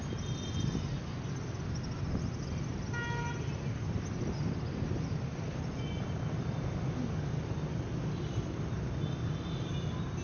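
Steady street traffic, mostly motorbikes running past with a constant low engine rumble. Several short horn toots cut through, the clearest about three seconds in.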